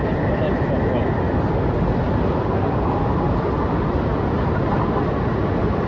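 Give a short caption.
Steady hubbub of a crowded exhibition hall: many indistinct voices blended into a constant murmur.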